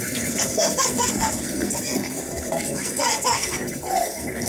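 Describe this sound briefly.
A thin stream of water poured from above, splashing steadily into a bubble bath. It starts suddenly. Over it come a few short squeals from the baby.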